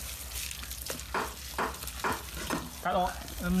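Wet squelching as hands rub marinade into a whole raw chicken and work herbs into it in a basin, a handful of short squishes about half a second apart.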